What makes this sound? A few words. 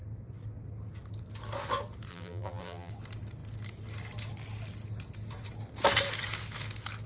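tortoise shell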